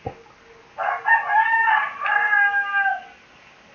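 A rooster crowing once, a high call of a little over two seconds with a short break partway through.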